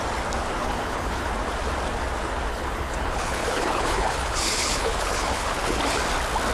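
Shallow river water running: a steady rush with a low rumble, and a brief soft hiss about four and a half seconds in.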